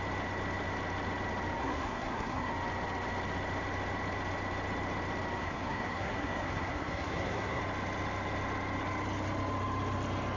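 Case 580B backhoe's engine idling steadily with a constant high whine over it, while the hydraulic power steering swings the front wheels from lock to lock; the whine shifts slightly in pitch twice.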